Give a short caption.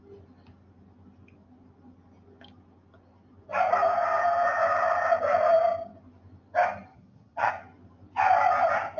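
An animal's calls.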